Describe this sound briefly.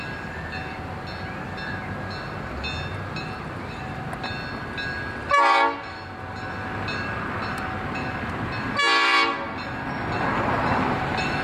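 Fillmore and Western Railway train sounding its horn in a series of blasts.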